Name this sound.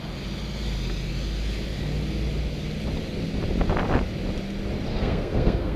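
school bus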